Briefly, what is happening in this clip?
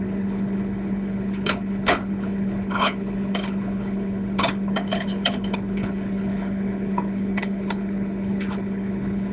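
Microwave oven running on its air-fry setting, a steady hum.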